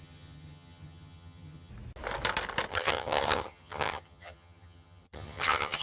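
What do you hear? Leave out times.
Brittle objects cracking and crunching under a rolling car tyre, in four runs of dense crackling with abrupt starts and stops, over a car engine's low rumble.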